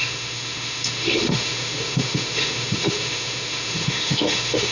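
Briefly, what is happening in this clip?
Spatula scraping and tapping against a cast iron skillet at an irregular pace while it breaks up and stirs browning ground turkey, over a faint steady sizzle of the frying meat.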